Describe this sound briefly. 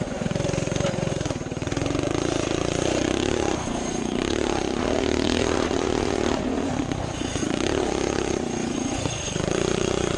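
Coleman CT200U minibike's single-cylinder four-stroke engine running hard under way, its pitch rising and falling as the throttle is opened and eased off, with brief dips a few times. Wind noise runs underneath.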